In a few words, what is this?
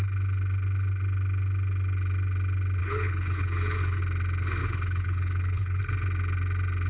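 ATV engine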